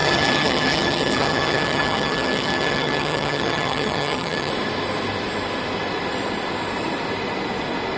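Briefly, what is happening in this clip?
E2-series Shinkansen train running through an underground station platform without stopping: a loud rushing rumble with a steady whine.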